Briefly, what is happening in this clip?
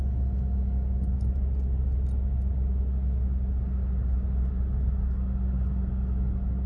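Car driving at motorway speed, heard from inside the cabin.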